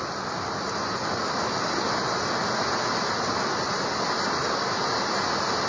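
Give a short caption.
Heavy downpour in strong wind: a steady, even hiss of rain that swells and eases a few times.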